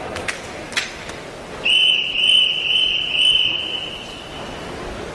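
Swimming referee's whistle: a high blast starting about two seconds in that pulses four times and then holds steady for about a second, roughly three seconds in all. It is the signal that calls the swimmers to the starting blocks. A few sharp clicks come just before it.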